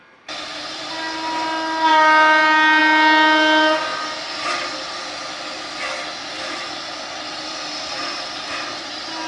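Whistle of the Frisco 1630 steam locomotive blowing: it cuts in just under half a second in, is loudest for about two seconds, holds on more quietly, then a second loud blast starts near the end.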